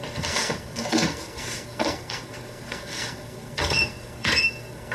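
Irregular clicks and knocks from keys being pressed on a computer keyboard and hands handling the desk gear. Two of the clicks, about three and a half seconds in, carry a short high ring.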